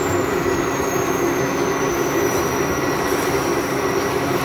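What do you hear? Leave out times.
Steady mechanical hum with a few constant tones and a faint high whine that slowly falls in pitch.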